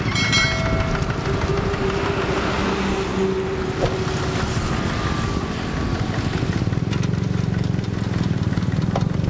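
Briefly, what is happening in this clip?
Single-cylinder Yanmar diesel engine of a Quick G1000 walking hand tractor running steadily under load while it plows a flooded rice paddy.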